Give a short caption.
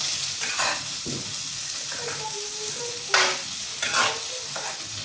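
A metal spoon stirring thick, creamy rajitas con crema in a stainless-steel pot on a portable gas burner, scraping and knocking against the pot a few times over the steady hiss of the food cooking.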